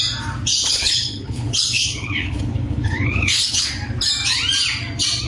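Ringneck parakeets giving a rapid series of harsh, screeching squawks, with a couple of rising-and-falling calls midway, over a steady low hum.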